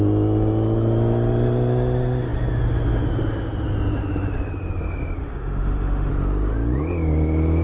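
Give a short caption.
2008 Yamaha FZ1's inline-four engine pulling under way.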